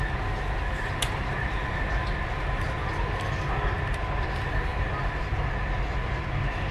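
Dubai Metro train running along its elevated track, heard from inside the car: a steady low rumble with a faint whine, and a single sharp click about a second in.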